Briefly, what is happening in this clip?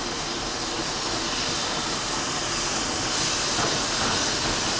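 GWR 4-6-0 steam locomotive hauling a train of coaches past, a steady loud running noise with the clickety-clack of wheels over the rail joints.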